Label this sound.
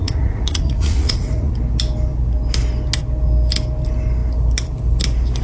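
lock cylinder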